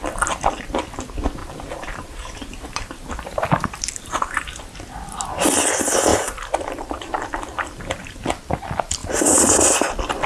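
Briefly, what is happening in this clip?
Close-miked chewing of jajangmyeon, black-bean-sauce noodles: a steady run of wet chews and mouth clicks.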